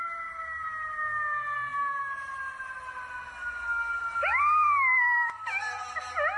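Golden retriever puppy howling: one loud howl about four and a half seconds in that rises and then falls, followed by quicker wavering howls. Before it, a long steady siren-like wail slides slowly down in pitch.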